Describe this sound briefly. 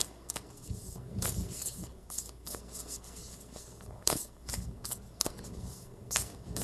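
A deck of Moonology oracle cards being hand-shuffled, giving faint, irregular clicks and light slaps as the cards slide and knock together.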